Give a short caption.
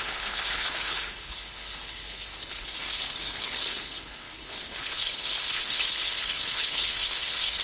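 Water jet from a garden hose spray nozzle hissing steadily as it strikes a rendered wall and splashes.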